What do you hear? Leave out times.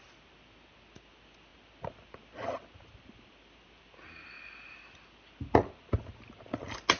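A few soft knocks as a cardboard trading-card blaster box is handled.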